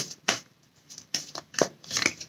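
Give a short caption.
A deck of oracle cards being shuffled and handled: an irregular run of short snaps and swishes.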